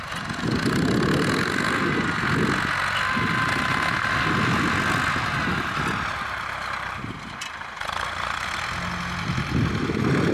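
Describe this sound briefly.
Diesel engines of Ford farm tractors running as they push and level soil with front blades.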